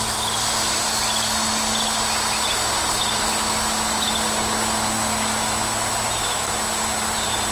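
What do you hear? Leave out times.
Outdoor ambience.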